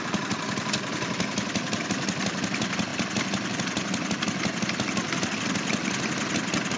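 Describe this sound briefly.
Small vintage stationary internal-combustion engines running steadily, their firing making a fast, even ticking over a low running note.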